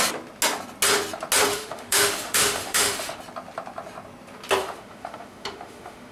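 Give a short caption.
Screwdriver banging on the thin sheet-metal I/O shield at the back of a steel PC case to knock it out.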